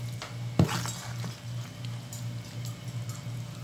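A plastic-gloved hand scraping and knocking against a plastic bowl while gathering up chili-coated kimchi: a few sharp knocks in the first second and a half, then lighter ticks and scrapes. A steady low hum runs underneath.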